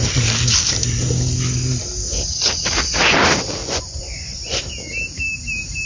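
Soil being scraped up by hand and dropped into a plastic toy dump truck, with one loud rough scrape about three and a half seconds in. A low steady hum runs for the first two seconds, and a short run of high chirps comes near the end.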